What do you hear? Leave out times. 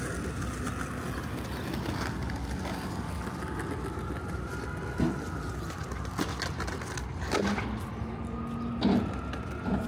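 Manhattan street ambience: a steady hum of traffic with scattered knocks and clicks, and a faint tone that slowly rises and falls over and over, like a distant siren wail.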